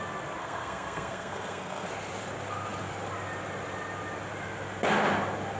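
Steady low hiss of room noise during a pause in speech. About four and a half seconds in comes a sudden short rush of noise close to the headset microphone, fading within half a second.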